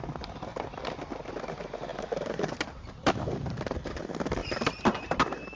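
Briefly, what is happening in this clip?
Skateboard wheels rolling on smooth concrete, broken by several sharp cracks of the board popping and landing.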